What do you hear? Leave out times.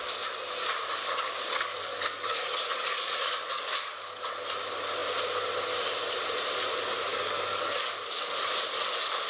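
Hydraulic demolition excavator running steadily while its grab tears at a metal-framed building, with occasional crunches and scrapes of metal and debris.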